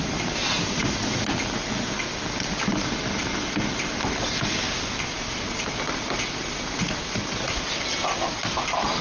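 A tabby kitten purring close up, with scattered soft clicks throughout, the sharpest about one and a half seconds in.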